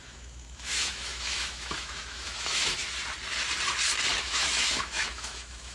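Fabric rustling and the odd click of the frame as a playard's newborn bassinet insert is handled and lowered into place, loudest in the middle with a sharp knock about two and a half seconds in.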